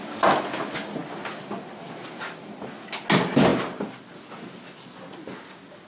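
Footsteps climbing a stairway: a few irregular thumps and knocks, the loudest pair about three seconds in, with lighter scuffs between.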